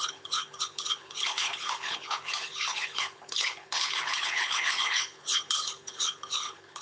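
A spoon stirring thick salad dressing in a ceramic bowl: rapid, irregular clinking and scraping against the sides of the bowl.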